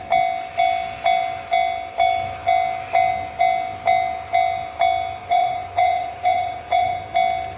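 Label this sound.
crossing bell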